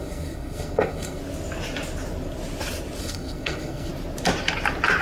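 Plastic trays of a Presto food dehydrator knocking and clicking against each other as they are lifted and set onto the stack: one sharp knock about a second in, then a quick cluster of clicks near the end.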